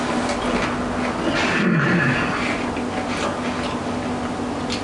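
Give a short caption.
A bite into a Walkers potato crisp.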